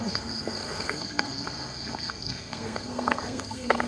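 Insects chirping steadily in a high, evenly pulsing trill, with a few sharp clicks near the end, the loudest about four seconds in.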